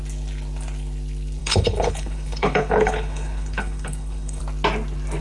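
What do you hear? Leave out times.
Rusty bayonet being lifted out of an electrolysis rust-removal bath, with a handful of wet splashes and drips of electrolyte.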